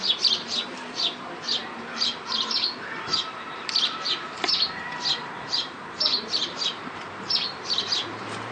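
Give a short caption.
Small garden birds chirping.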